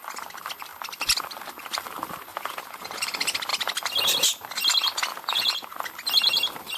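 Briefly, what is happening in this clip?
A flock of budgerigars chattering as they feed together.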